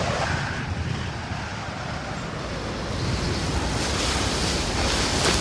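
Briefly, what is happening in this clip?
Steady rushing noise.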